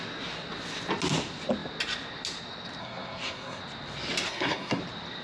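Irregular metallic clicks and taps of small parts being handled at an MG Midget's steering rack, as the rack's spring and the ball-ended plunger that loads it are taken out. The sharpest clatter comes about a second in, with more clicks near the end.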